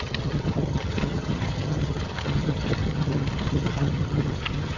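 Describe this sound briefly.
Bicycle tyres rolling over a gravel trail, a steady crunch with a fast, irregular crackle of small stones, under low rumbling wind noise on the microphone from riding speed.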